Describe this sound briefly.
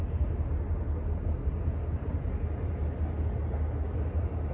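CSX diesel locomotive running with a steady low rumble as it moves slowly away.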